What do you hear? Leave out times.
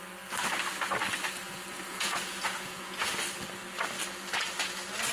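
A long wooden pole beating the branches of a chestnut tree to knock down the burrs: about a dozen irregular sharp knocks with leafy rustling between them, over a steady low buzz.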